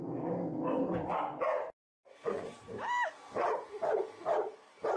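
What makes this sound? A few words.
dog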